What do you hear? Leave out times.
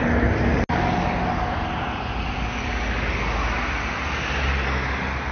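Road traffic.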